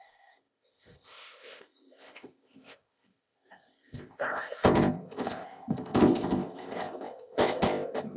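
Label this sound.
handling noise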